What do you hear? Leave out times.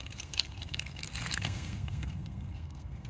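Plastic snack wrappers and a cardboard box crinkling and tearing as a macaque rips into packaged bread, in sharp scattered crackles.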